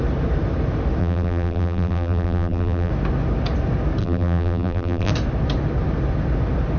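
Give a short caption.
Diesel locomotive engines running with a steady low rumble as the freight train backs slowly, with a few short clicks.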